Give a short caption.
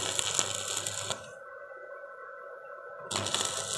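Stick (electrode) arc welding on steel.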